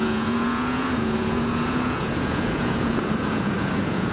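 Yamaha MT-10's crossplane inline-four engine pulling under hard acceleration, heard onboard; its note holds nearly steady for about two seconds, then a loud rush of wind noise takes over.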